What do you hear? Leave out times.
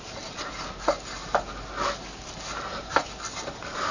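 Cross slide of an NGF-110 bench milling machine being moved by hand with the cross-feed handwheel: faint, irregular clicks and light scraping.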